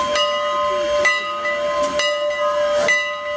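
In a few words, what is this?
locomotive bell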